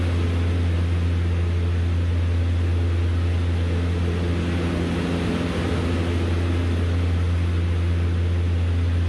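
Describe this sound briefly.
Cabin noise of a DHC-6 Twin Otter in flight.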